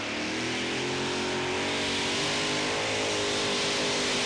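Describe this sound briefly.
A pulling truck's engine at full throttle during a pull.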